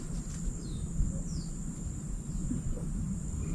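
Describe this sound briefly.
Outdoor ambience: a steady high-pitched insect drone, with a few short, falling bird chirps and a low rumble underneath.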